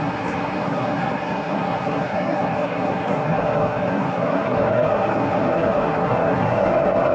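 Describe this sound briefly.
Taxiing jet airliners' engines running at low taxi power.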